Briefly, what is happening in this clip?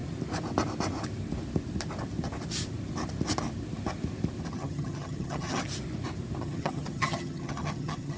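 Felt-tip marker writing on paper: many short, faint pen strokes in quick succession, over a low steady room hum.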